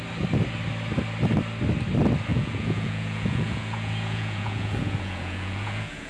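Wind buffeting the microphone in irregular low thumps over a steady low hum. The hum cuts off suddenly about five and a half seconds in.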